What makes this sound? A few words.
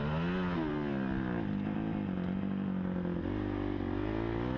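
dirt bike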